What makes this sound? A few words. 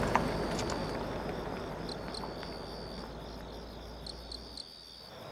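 insects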